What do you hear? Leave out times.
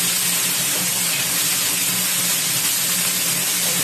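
Celery leaves and chillies sizzling steadily in oil in a wok while being stirred with a wooden spatula, over a steady low hum.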